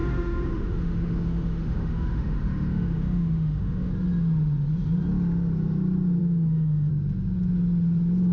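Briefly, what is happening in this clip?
V8 engine of a V8-swapped Porsche 968 race car, heard from inside the cockpit, revving hard on track.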